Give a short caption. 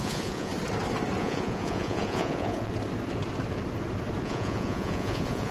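Automatic tunnel car wash heard from inside the car: cloth brush strips and water spray working over the windshield and body, with the wash machinery and blowers making a steady rush over a deep rumble.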